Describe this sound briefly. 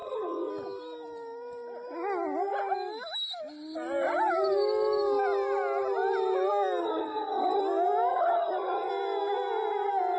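A pack of grey wolves howling in chorus, joined by a person howling through cupped hands. It opens with one steady held howl.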